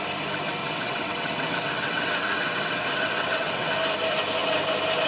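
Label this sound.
bandsaw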